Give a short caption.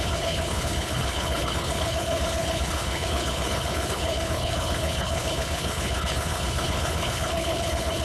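Early Ford Bronco's engine idling steadily, with a steady whine over the idle, while it runs to bleed air out of the cooling system.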